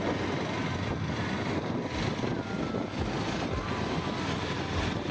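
Small commuter motorcycles riding along a street: engine running under steady road noise, with wind rushing over the microphone.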